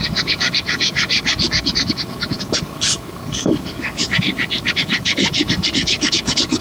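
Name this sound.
marker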